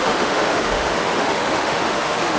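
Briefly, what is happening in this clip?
Small mountain headwater stream running over rocks and shallow riffles: a steady, even rush of water.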